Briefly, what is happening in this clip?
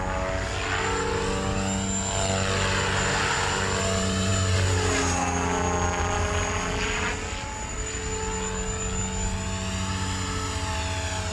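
KDS Innova 550 electric RC helicopter with 520 mm main rotor blades flying 3D aerobatics: the rotor blades slap the air over a steady thin high whine, the sound swelling and fading as the helicopter turns and passes.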